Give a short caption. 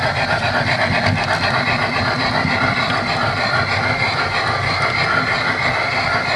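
Gauge 1 model train rolling over its garden track, heard from a wagon within the train: a steady rumble of wheels on the rails.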